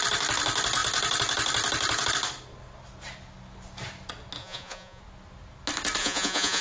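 Rapid metallic rattling as a screwdriver is rapped back and forth between the loops of steel crucible tongs. It stops about two seconds in, leaves a few faint taps, then starts again near the end. The rapping loosens a wooden pattern in a sand mold so it can be lifted out.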